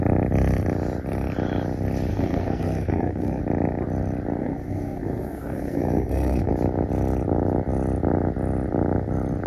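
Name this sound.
kitten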